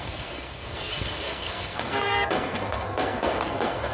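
Wind and rain noise for the first couple of seconds, then horns tooting and a run of sharp cracks from fireworks bursting overhead.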